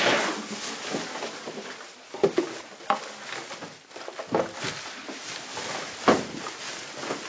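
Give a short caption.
Black plastic garbage bag rustling and crinkling as rubbish is handled and shoveled into it, with repeated swishes and scattered sharp clicks and knocks of debris.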